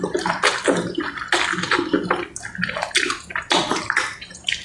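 Close-miked mouth sounds of someone eating noodles: wet slurps and chewing in a string of short, irregular smacks.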